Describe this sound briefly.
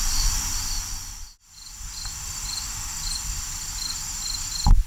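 Insects chirping steadily.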